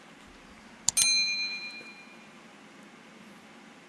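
A single bright metallic ding, like a small bell, about a second in, ringing out with a few clear high tones and fading within a second and a half.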